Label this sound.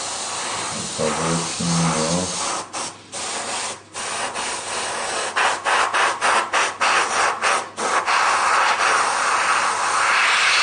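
airbrush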